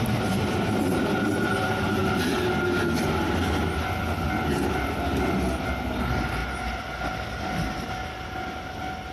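Tobu 50000-series electric commuter train running through the level crossing, its rumble fading as the last cars pass. Under it, the crossing's warning bell rings steadily.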